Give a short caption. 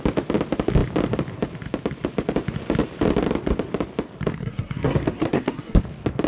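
Aerial fireworks barrage: a dense, rapid stream of shells bursting and crackling.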